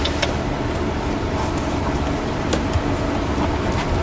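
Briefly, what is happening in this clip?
Kittens clambering over a torn cardboard box on pellet litter.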